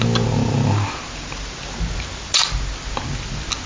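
A man's low, drawn-out vocal sound trailing off within the first second, then a single sharp click or knock about two and a half seconds in, followed by a few faint ticks.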